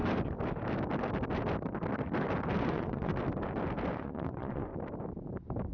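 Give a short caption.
Wind buffeting the microphone of a camera carried on a moving bicycle.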